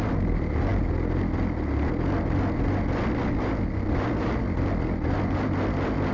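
Engine of a large radio-controlled aerobatic model plane running steadily, heard from a camera mounted on its wing, with wind rushing over the microphone.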